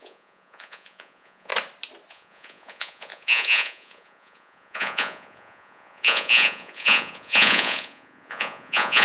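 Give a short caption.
Cordless Milwaukee impact wrench hammering in repeated short bursts.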